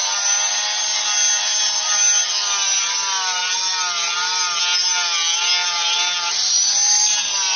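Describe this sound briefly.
Handheld electric angle grinder running continuously while grinding the steel head of an axe, its motor whine dipping in pitch again and again as the disc is pressed onto the metal, over a steady high hiss.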